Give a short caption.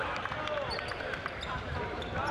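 Basketball game sounds in a large gym: a ball bouncing and sneakers squeaking on the hardwood over crowd chatter.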